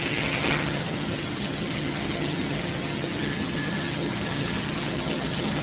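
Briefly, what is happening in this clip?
Angle grinder grinding a steel frame: a steady grinding hiss.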